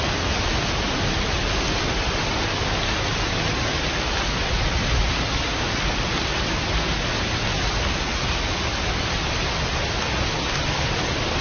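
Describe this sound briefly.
Heavy rain falling steadily, an even hiss of drops with no breaks or changes.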